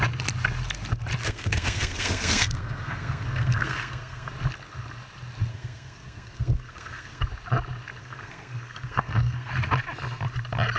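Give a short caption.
Seawater splashing and rushing over a surfboard-mounted camera as a surfer paddles and a breaking wave washes over the board. Many sharp splashes over a steady low rumble.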